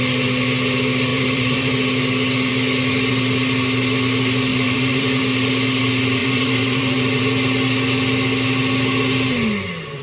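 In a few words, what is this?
blender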